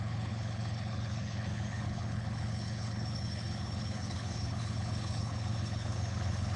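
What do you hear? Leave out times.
Norfolk Southern GE diesel-electric locomotives at the head of a loaded coal train descending a grade, a steady low engine drone with higher steady tones above it, growing gradually louder as the locomotives approach.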